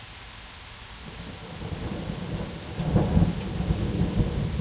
Summer Storm in Valencia
Sound hunter from Valencia, Spain